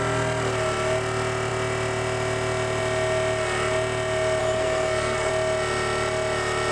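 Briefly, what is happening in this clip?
Hitachi PA2000VH Airpunch inverter air compressor running: a steady motor-and-pump hum with several held whining tones.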